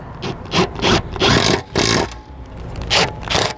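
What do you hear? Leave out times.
Cordless drill/driver driving screws into an RV awning arm's mounting bracket, in several short bursts.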